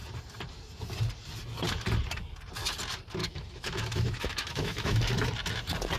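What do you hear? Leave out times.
VW Tiguan Mk2 plastic dashboard trim panel being pulled away from the dash and handled, giving irregular plastic clicks, knocks and scraping.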